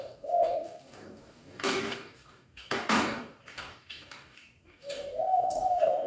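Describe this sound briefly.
Spoons and chopsticks clicking and clinking against ceramic bowls during a meal.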